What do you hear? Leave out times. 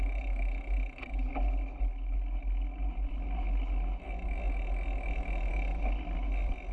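Wind buffeting the microphone of a bicycle-mounted camera while riding, a loud uneven rumble, mixed with road and bike noise.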